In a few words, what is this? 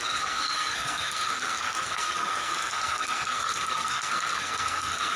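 rain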